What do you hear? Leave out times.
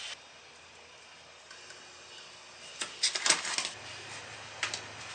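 White paperboard cake boxes being folded and handled: crisp crackles, scrapes and sharp clicks of the cardboard.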